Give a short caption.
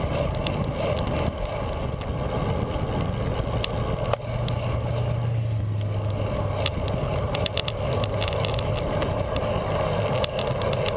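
Steady wind rush and tyre noise picked up by a bike-mounted action camera on a road bike at speed, with frequent small clicks and rattles as the mount is jolted by the road surface.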